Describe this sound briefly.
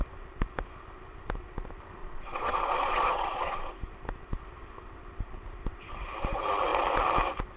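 A person snoring steadily in deep sleep, heard over a phone call.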